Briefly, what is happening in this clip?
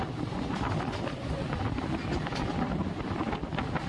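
Passenger train running at speed, heard from an open coach door: a steady rush of wheel and rail noise with wind on the microphone.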